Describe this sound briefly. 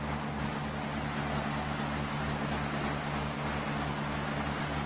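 Motorboat engine running steadily at speed, a constant low drone with an even pulse, over the continuous rush of water churned up by the hull.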